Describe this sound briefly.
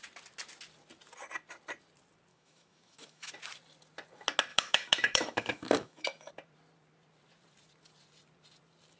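Hand tools clinking and knocking on the metal parts of an air compressor as a bearing puller is worked with a wrench and parts are handled, in irregular clicks and taps.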